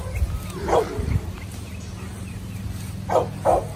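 Dog barking in short single barks: one at the start, one about a second in, then three quick ones near the end.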